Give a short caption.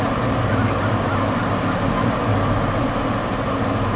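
Nissan Xterra's engine running steadily at low revs as the SUV creeps through a muddy, bumper-deep water puddle.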